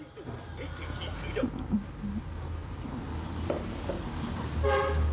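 Two short horn toots, one at the very start and another about four and a half seconds in, over a low engine rumble that swells near the end.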